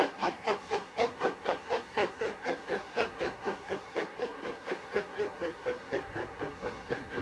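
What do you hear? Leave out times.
Barclay 0-6-0 tank steam locomotive working under load.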